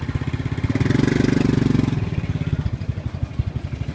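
A small engine running with a rapid, steady low putter, typical of a motorbike idling close by, swelling louder for about a second partway through.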